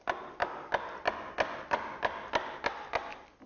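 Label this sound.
mallet and gouge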